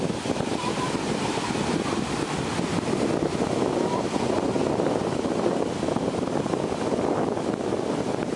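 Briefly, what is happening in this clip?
Ocean surf breaking and washing up the beach, with wind buffeting the microphone, a steady rushing noise throughout.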